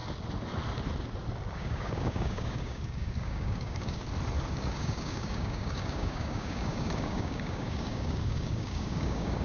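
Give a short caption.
Wind rushing over a body-worn camera's microphone during a downhill ski run, with the skis sliding on packed snow.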